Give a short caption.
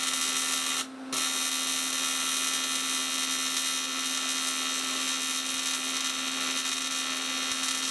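TIG welding arc on aluminium, a steady buzzing hiss from the AC arc.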